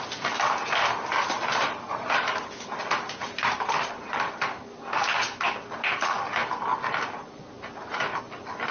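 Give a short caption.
Plastic balls rolling and rattling around a plastic cat track toy as kittens bat at them: an irregular clatter of clicks and knocks with short runs of rolling noise.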